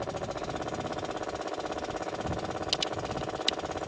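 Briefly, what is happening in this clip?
An engine running steadily at one pitch, with a few sharp knocks.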